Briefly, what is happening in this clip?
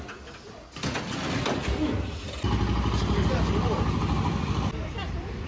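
An engine running loudly with a fast, even pulse.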